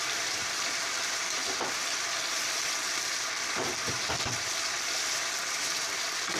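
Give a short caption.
Pork strips sizzling steadily as they fry in butadon sauce in a wok.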